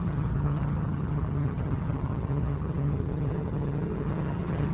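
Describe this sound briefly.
Steady city street traffic: cars and motorbikes running along the road beside a pavement.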